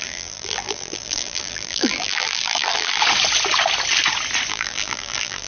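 Water splashing and sloshing as bare feet wade through a shallow, stony stream pool, loudest between about two and four seconds in, with small clicks of stones underfoot.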